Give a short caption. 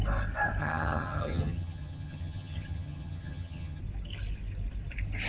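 Small fountain birdbath running steadily, water spilling into its basin.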